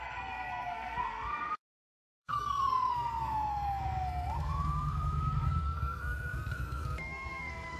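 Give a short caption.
Emergency vehicle sirens, including an ambulance's, sounding as the vehicles pass: wail tones sweeping up and down, at times two sirens overlapping.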